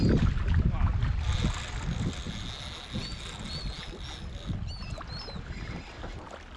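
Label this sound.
seabirds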